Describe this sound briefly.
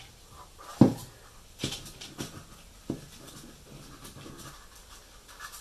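Scattered light knocks, clicks and rustles from hands handling ceramic tiles, a baby wipe and small paper cups on a covered work table.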